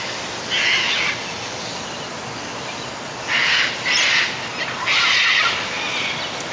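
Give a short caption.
Wind buffeting the microphone in gusts.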